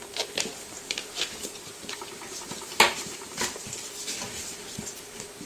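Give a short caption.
Soft, scattered clicks and rustles of Cardigan Welsh Corgi puppies and their mother moving about on bedding and newspaper in a whelping box.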